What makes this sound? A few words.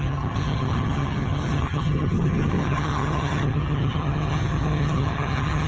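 jet airliner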